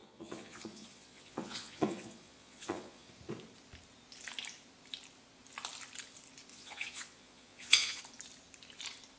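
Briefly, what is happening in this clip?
White silicone spatula stirring marinated chicken pieces in a glass bowl: irregular wet squelches and light clicks of the spatula against the glass, over a faint steady hum.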